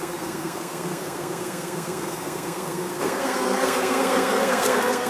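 Honeybees buzzing: a steady hum made of several pitches. It swells louder and fuller about three seconds in.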